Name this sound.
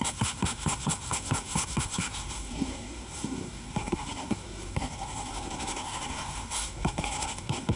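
stylus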